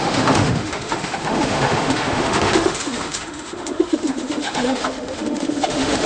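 Racing pigeons cooing in a wooden loft: several low coos that rise and fall in pitch, overlapping, with scattered light knocks.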